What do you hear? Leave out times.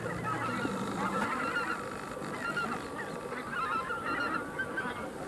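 A flock of wild geese calling in flight: many short, overlapping honks, faint.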